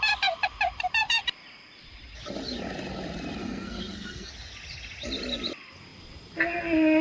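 Rapid goose-like honking calls for about a second and a half. Then a low, rough growl for about three seconds. Near the end a long, steady pitched call starts.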